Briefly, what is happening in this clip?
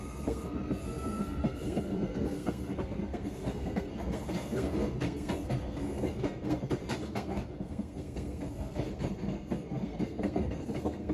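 Bombardier R179 subway car's MITRAC AC traction propulsion running.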